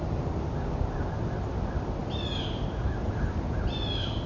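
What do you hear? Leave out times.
Woodland ambience.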